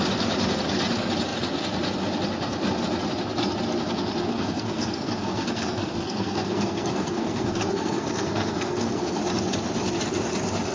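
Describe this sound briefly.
Massey Ferguson 1035 DI tractor's three-cylinder diesel engine running steadily under load, mixed with the rapid, even chatter of a front-mounted reaper's reciprocating cutter bar as it cuts standing wheat.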